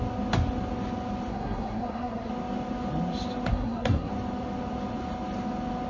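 Steady machine hum, with a few light clicks and knocks scattered through it.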